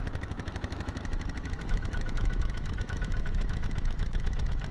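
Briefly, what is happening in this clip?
Single-cylinder Kubota diesel engines of two-wheel walking tractors running under load, a rapid, even chugging of exhaust beats, as they haul trailers through deep paddy mud and water.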